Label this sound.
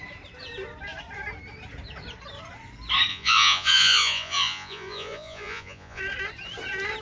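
rooster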